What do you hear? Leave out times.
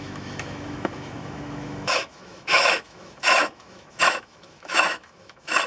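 Ash blank being turned on a foot-powered pole lathe.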